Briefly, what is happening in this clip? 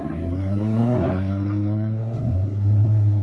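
Cars pulling away one after another, their engines revving up and dropping in pitch through gear changes as each passes.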